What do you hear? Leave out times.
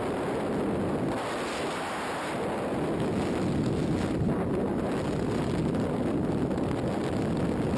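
Loud, steady rush of freefall wind buffeting the camera microphone during a tandem skydive.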